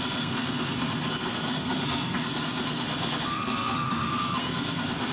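Steady crowd and room noise of a large audience between cheers, with one held high tone, like a shout or whistle, about three and a half seconds in that lasts about a second.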